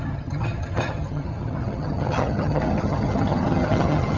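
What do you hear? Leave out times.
Diesel motor grader plowing a snowy street.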